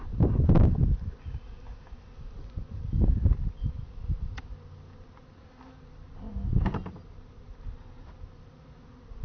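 Honeybees buzzing around an open hive during an inspection, a steady hum, broken by three loud low rumbles about half a second in, about three seconds in and about six and a half seconds in.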